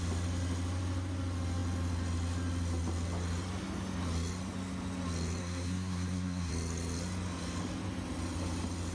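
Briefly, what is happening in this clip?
Komatsu PC220 hydraulic excavator's diesel engine running with a steady low hum, its pitch shifting slightly now and then as it works.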